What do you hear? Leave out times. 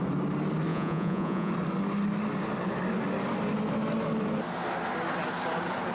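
Engines of several banger racing cars running hard around the oval in a steady, loud mixed drone.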